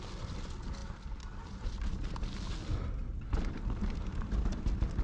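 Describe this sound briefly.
Mountain bike riding fast down a dirt and gravel trail, heard from a rider-mounted camera: wind buffeting the microphone in an uneven rumble, tyres rolling over loose stones, and the bike rattling with many small knocks.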